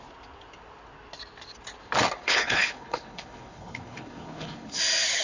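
A few light metallic clinks as the metal flashing is handled. About five seconds in, a cordless drill-driver starts running steadily, driving a screw into the roof window's metal flashing frame.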